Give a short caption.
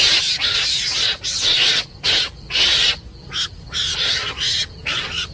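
Mongoose calls.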